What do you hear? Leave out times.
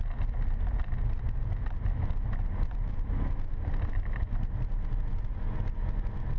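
Cabin sound of a BMW M3 E92 lapping a road course: a loud, steady low rumble of road and wind noise with the S65 4.0-litre V8 underneath.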